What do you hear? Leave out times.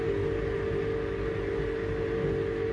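Brandt front-loading washing machine's drum motor running with a steady hum as the drum turns the wet towels.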